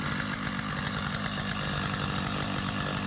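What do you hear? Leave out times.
A chainsaw running as it cuts a section off a cedar log.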